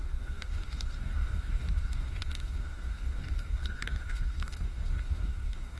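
Wind buffeting the microphone as a steady low rumble, with scattered small clicks and rustles from gloved hands handling an ice-fishing rod and reel.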